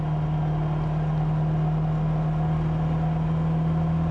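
1973 Opel Manta's four-cylinder engine running steadily at cruise, heard from inside the cabin as a constant low drone over road noise.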